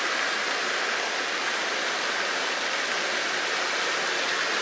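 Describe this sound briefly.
Steady, even rushing noise of outdoor ambience, with no separate events.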